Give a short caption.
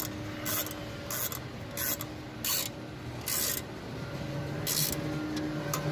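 A small ratchet wrench tightening a cover bolt on a manual chain block, its pawl clicking on each return stroke.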